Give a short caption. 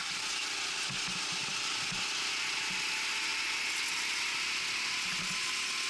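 Rental go-kart engine running at speed on the track.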